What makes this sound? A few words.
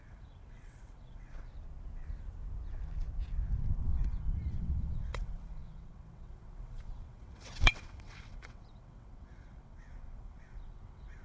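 baseball bat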